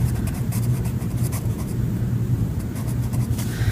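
Colored pencil scratching across lined notebook paper as a word is written out by hand, a light irregular scratching over a steady low hum.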